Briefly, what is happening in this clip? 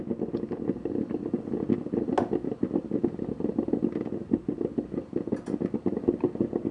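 Black & Decker drip coffee maker brewing a rinse cycle of plain water after vinegar cleaning: a fast, steady gurgling from the heater that slowly grows fainter.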